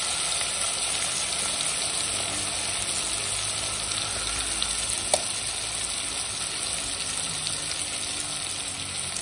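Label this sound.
frying food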